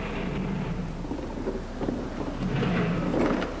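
Mechanic's creeper rolling on a concrete shop floor under a motor grader: a steady low rumble.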